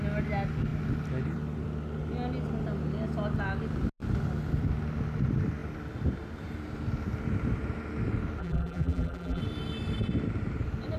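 Indistinct voices over a steady background rumble and hum, with a momentary dropout in the sound just before halfway through.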